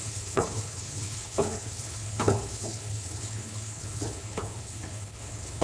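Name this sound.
stirring spatula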